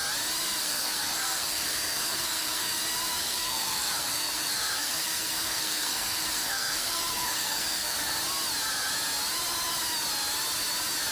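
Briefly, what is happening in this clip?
FPV quadcopter's brushless motors and propellers whining, several pitches wavering up and down together as the throttle changes, heard close up from the drone itself.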